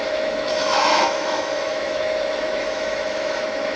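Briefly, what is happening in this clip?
Wood lathe running with a steady whine at about 2700 rpm while a gouge cuts the paper body of a pencil to a point. The scraping cuts come and go.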